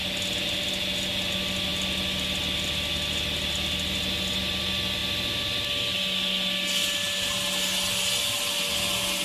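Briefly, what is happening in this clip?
Tablesaw running at steady speed while a tenon jig is slid along the table past the spinning blade.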